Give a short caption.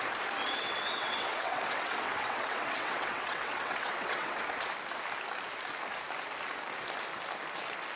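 Audience and stage party applauding steadily.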